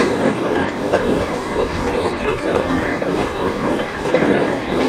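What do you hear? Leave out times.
A 1920 switcher steam locomotive running along the line, heard from its front pilot: a steady rumble and clatter of wheels on rail.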